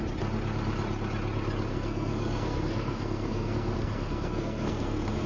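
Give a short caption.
Tractor engine running steadily.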